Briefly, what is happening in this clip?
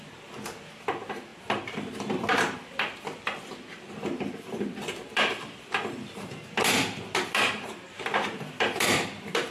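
Irregular plastic clicks and knocks as a plastic dispensing tap is pushed and twisted into its mount in a Whirlpool water purifier's plastic front cover.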